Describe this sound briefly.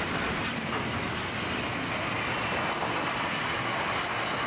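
Container wagons of a long intermodal freight train rolling past: a steady, unbroken noise of steel wheels running on the rails.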